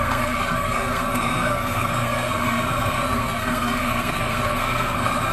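Gas torch burning steadily with a large, bushy flame, preheating a ceramic melting crucible.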